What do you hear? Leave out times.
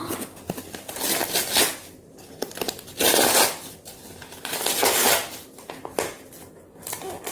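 Light-green tissue wrapping paper crinkling and tearing as a present is unwrapped by hand, in irregular rustling bursts.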